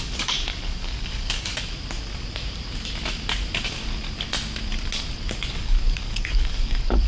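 Acorns falling from oaks, knocking through branches and dropping onto dry leaf litter in an irregular patter of small clicks and taps like light rain, with a few heavier knocks near the end.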